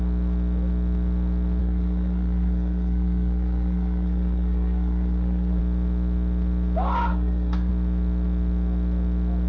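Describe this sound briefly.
Loud, steady electrical hum: a buzz with many evenly spaced overtones.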